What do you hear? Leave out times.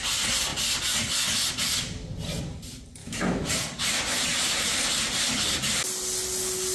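Hand sanding of primer on a steel car body panel: repeated rubbing strokes of sandpaper, with short pauses between runs.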